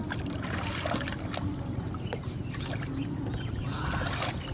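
Bare feet wading through shallow, muddy paddy water and hands reaching into it: light splashing and trickling with scattered small clicks, one sharper click about halfway through.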